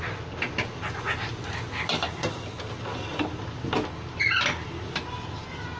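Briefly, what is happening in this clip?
Wooden spatula scraping and knocking ghee-roasted vermicelli and coconut around a nonstick pan.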